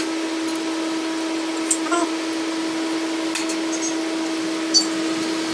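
Motorcycle clutch plates, metal and friction discs, clinking lightly against each other a handful of times as they are handled, over a steady hum.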